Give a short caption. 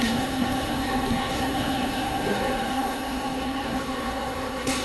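MIG welder powered up after being plugged back in, its motor running with a steady even hum. A few light knocks and clicks of handling sound over it.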